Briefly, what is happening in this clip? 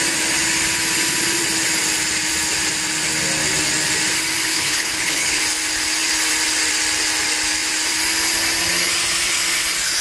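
Electric angle grinder running steadily with its disc grinding down the shank of a bolt held in a vise: a continuous high whine over a dense grinding hiss.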